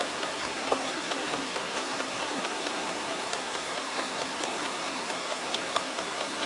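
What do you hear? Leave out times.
Bodum mechanical kitchen timer ticking steadily and faintly.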